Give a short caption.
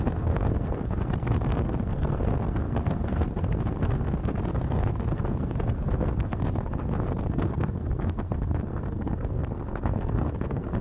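Steady wind rush on the microphone of a Moto Guzzi Bellagio motorcycle riding at road speed, with the bike's transverse V-twin engine running beneath it.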